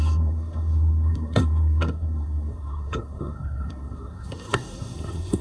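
A handful of sharp, irregular clicks, about five, over a low hum that fades out about two seconds in.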